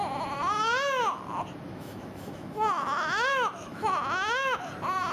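Infant crying in short wails, each rising then falling in pitch. One wail of about a second at the start, a pause of a second and a half, then three more in quick succession.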